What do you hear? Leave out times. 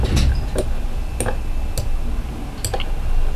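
Computer mouse clicking: several sharp, irregularly spaced clicks as nodes are dragged and connected in the editor.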